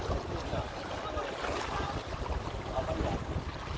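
Seawater lapping and washing against rocks, with wind buffeting the microphone.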